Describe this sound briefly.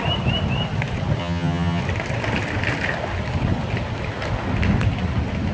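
Steady rushing outdoor noise as a storm front moves in, with scattered light ticks and a low rumble.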